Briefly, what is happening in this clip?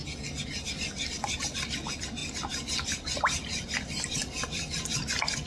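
A Danish dough whisk stirring sourdough starter into liquid in a ceramic bowl.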